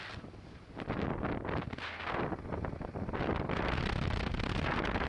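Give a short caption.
Wind buffeting the microphone of a helmet camera on a moving motorcycle.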